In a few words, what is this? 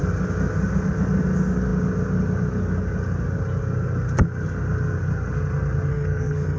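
UTV engine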